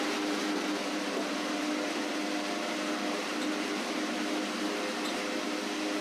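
Electric fan running, a steady hum with a few constant low tones.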